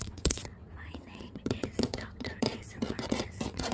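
Fingertips tapping and rubbing directly on a camera lens, giving quick, irregular taps with a rough, hissing rub between them.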